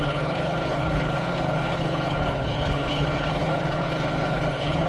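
AirDog follow-me quadcopter's electric motors and propellers running steadily in flight: a constant high whine over a slightly wavering low hum.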